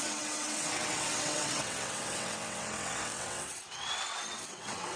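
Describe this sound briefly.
Electric angle grinder cutting sheet steel, a steady grinding noise.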